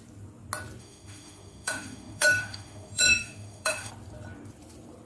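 Metal spoon clinking against the sides of a glass bowl while stirring a chopped salad: a handful of sharp, ringing clinks, the two loudest near the middle, then a couple of fainter taps.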